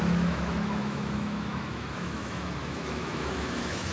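Street traffic: a motor vehicle's engine hum close by, fading over the first second or so, over a steady traffic rumble.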